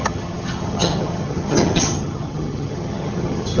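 Elevator doors of a 1972 Otis traction elevator sliding shut over a steady low hum, with a sharp clack about two seconds in as they close; the hum eases off at that point.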